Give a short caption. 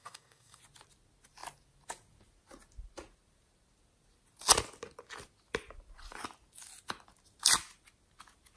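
Thick slime and clay squeezed, stretched and pulled apart by hand, giving irregular sticky crackles and small pops in scattered clusters with quiet gaps between them.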